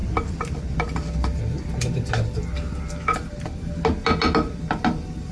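Wooden spatula stirring and scraping thick meat curry in a clay pot, with scattered clicks. A quick run of sharp knocks against the pot, about three and a half seconds in, is the loudest part.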